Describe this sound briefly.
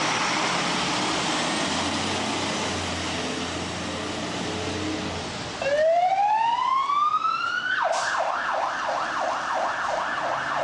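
Scania fire engine's diesel engine running as the appliance pulls out.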